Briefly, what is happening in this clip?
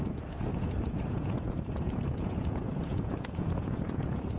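Toyota Hilux 4x4 driving slowly over a rough, rocky track: a low rumble with constant irregular rattling and knocking of the vehicle jolting over rocks.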